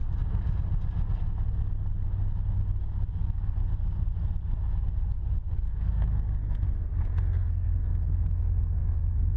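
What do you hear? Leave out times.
Pickup truck's engine and tyres heard from inside the cab while driving slowly on a gravel road.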